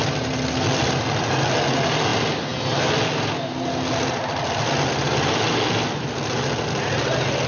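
Engines of a multi-engine Unlimited-class pulling tractor idling steadily once the pull has ended.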